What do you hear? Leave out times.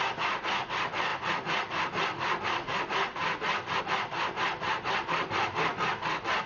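Backsaw with a stiff metal spine cutting a groove into MDF in a plastic miter box.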